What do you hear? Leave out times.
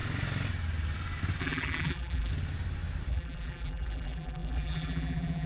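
Taxi's engine and road noise inside the cab in dense city traffic, a steady low rumble.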